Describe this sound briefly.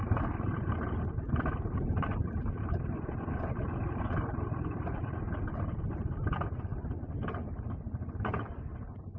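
Alpine coaster sled running at speed along its tubular steel rails: a steady rumble of the wheels with a low hum and scattered sharp clacks over the track.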